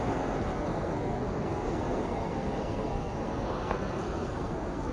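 Steady rush of churning water below a dam, mixed with wind on the microphone; a single light click about three and a half seconds in.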